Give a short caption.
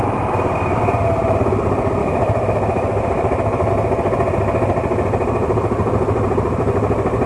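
Motorcycle engine running steadily at cruising speed with road noise, heard from on board the bike.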